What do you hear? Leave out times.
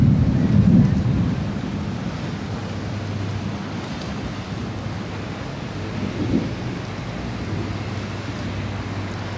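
Thunder rumbling from a thunderstorm over a steady wash of wind and surf noise.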